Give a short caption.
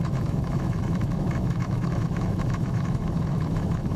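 Steady cabin noise inside a climbing Boeing 777-300ER: the low rumble of its GE90-115B engines at climb power mixed with the rush of air past the fuselage, heard through the cabin window.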